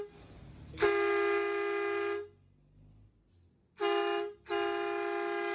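Battery-powered twin-trumpet air horn sounding in blasts of two close, steady tones: a short toot, a blast of about a second and a half, another short toot about three and a half seconds in, then a long held blast starting just before the end.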